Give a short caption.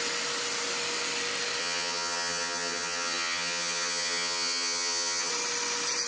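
Bosch GWS 600 angle grinder cutting rusty metal rods.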